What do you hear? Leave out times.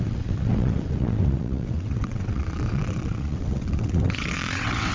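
Dual-sport dirt bike engine running and pulling through loose sand.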